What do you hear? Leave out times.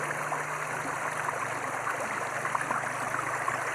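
Shallow rocky stream flowing over stones and small rock steps: a steady rush and trickle of water.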